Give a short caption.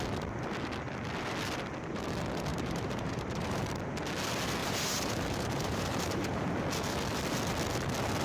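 Wind buffeting the microphone over the engine and tyres of a 1995 Holden VS Commodore sliding on a dirt road. It is a loud, dense rush with no clear engine note standing out.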